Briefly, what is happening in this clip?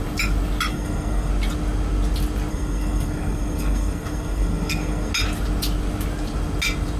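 Spoons and forks clinking and scraping on plates and bowls during a meal: scattered light clicks.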